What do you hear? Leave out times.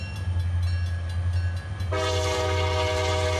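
Wheeling & Lake Erie diesel locomotive's air horn sounding the grade-crossing signal.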